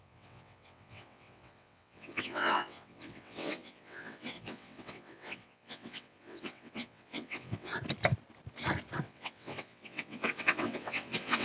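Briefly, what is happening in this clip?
Carrera Hellcat mountain bike rattling and clattering over a rough trail, with irregular clicks and knocks from the chain and frame over tyre noise.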